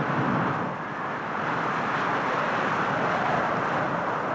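Wind blowing, a rushing noise that rises and falls in gusts and dips briefly about a second in.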